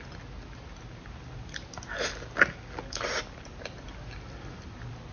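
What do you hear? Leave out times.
Durian flesh being eaten close to a clip-on microphone: soft wet chewing and lip smacks, in short scattered clicks and bursts.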